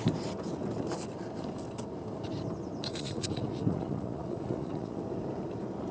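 Car driving slowly over a rough, potholed road, heard from inside the cabin: a steady road and engine hum with a few light knocks from the bumps.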